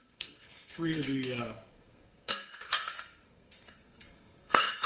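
Formed 14-gauge stainless-steel sheet pieces clanking against each other and the steel welding table as they are handled and set down: several sharp metallic knocks with short ringing, the last one the loudest, near the end.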